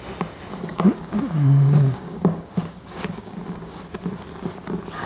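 Strip brush being forced by hand into a tight plastic brush track, giving scattered sharp clicks and snaps, with a strained grunt about a second in.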